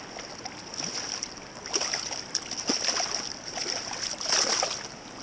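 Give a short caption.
Hooked rainbow trout thrashing and splashing at the water's surface while being played on a fly rod.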